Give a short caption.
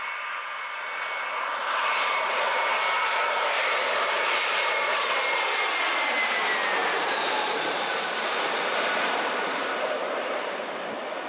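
Two jet airliners on landing approach passing low overhead one after the other, each a swelling jet-engine noise whose whine slides down in pitch as the aircraft goes by; the first is an easyJet Airbus A319. There is an abrupt cut between the two passes.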